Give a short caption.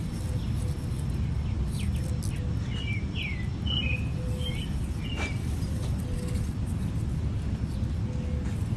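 A few short bird chirps over a steady low outdoor rumble, with faint clicks as pepper-plant leaves are handled.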